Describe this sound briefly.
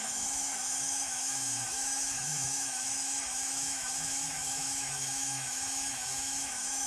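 Lincoln cordless battery grease gun running continuously, its electric motor and pump whirring with a steady rhythmic pulse as it pumps grease into a fitting on an excavator.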